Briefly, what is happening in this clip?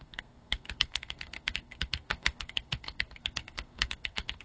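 Typing on a Monsgeek M1W mechanical keyboard with Akko Piano V3 Pro switches, ST DS PBT keycaps, and plate/PCB foam plus a VHB sheet for dampening.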